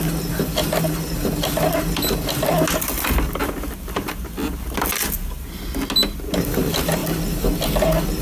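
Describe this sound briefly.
Brother F420 computerised sewing machine stitching in several short runs, stopping and starting again as the fabric is turned round a tight curve, with sharp clicks in the pauses between runs.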